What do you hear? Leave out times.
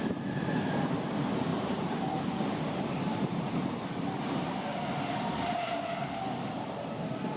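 A freight train of container wagons passing through a station at speed.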